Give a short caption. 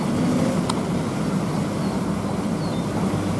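Diesel engine of a wheeled excavator running with a steady low rumble.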